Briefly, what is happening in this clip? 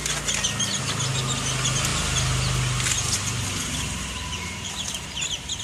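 Young chickens peeping: many short, high cheeps in quick succession throughout, over an uneven low rumble.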